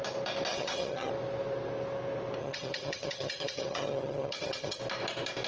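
Slag chipping hammer tapping on a fresh stick weld on thin steel angle, knocking the slag off: scattered taps at first, a cluster a bit before the middle, then a fast steady run of about five taps a second over the last two seconds. A steady hum sounds underneath.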